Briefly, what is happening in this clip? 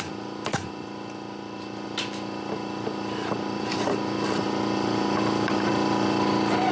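Pneumatic nail gun firing nails into hardwood box sides.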